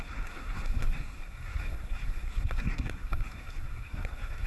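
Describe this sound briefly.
Mountain bike descending a rough dirt singletrack: wind buffeting the microphone with a constant low rumble, over the rattle of the bike and tyres on dirt and stones, dotted with frequent small clicks and knocks.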